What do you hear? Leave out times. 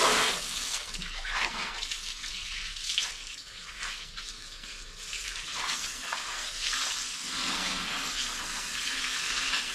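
Water from a garden hose splashing over a king cobra's body and onto a concrete floor as the snake is washed by hand, the spray swelling and dipping in loudness.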